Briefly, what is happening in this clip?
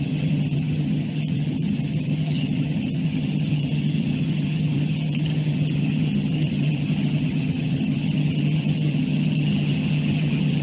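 Steady low rushing wind noise on the outdoor nest-camera microphone, with a constant high hiss and a few very brief dropouts in the sound.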